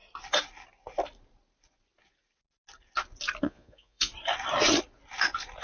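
Slurping and sucking in wide, slippery potato-starch noodles, with wet mouth and chewing sounds. A few short slurps come first, then a pause, then a run of louder, longer slurps from about four seconds in.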